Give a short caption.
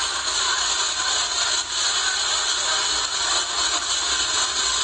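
Many matracas, the wooden ratchet rattles that morenada dancers spin, turning together in a dense, steady rasping clatter.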